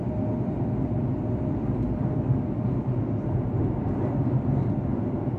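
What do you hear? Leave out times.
Sydney Trains Waratah A set running, heard from inside the carriage.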